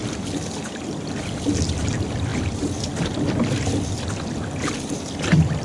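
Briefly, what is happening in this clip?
Water washing and splashing along an outrigger canoe's hull and float as the crew paddles, with irregular splashes from paddle strokes.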